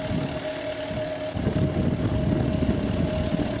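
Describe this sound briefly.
An engine running steadily with a constant whine.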